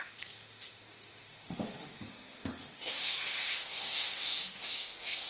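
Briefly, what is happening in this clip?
Hands rubbing and working moistened semolina in a stainless steel bowl, with two soft thumps.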